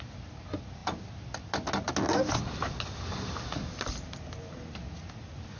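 Deer's hooves clicking and scuffing on a concrete patio: a scattered run of sharp clicks, busiest around two seconds in, with a last single click about four seconds in.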